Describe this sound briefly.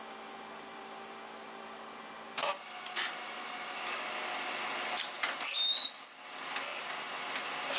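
HP LaserJet Pro 400 color laser printer running its power-on cycle without toner cartridges: a steady motor hum.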